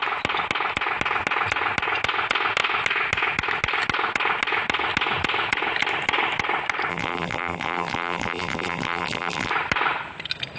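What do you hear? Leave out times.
Hammer tapping steadily on a steel pipe nipple used as a hole punch, driving it through a thick leather cup gasket resting on a wooden block.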